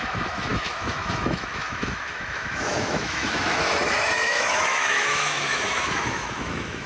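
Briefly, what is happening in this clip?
Car engines running close by.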